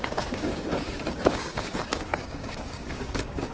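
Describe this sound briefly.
Mountain bike rolling over a rough dirt trail: steady tyre and rolling noise with frequent sharp knocks and rattles from the bike as it goes over bumps.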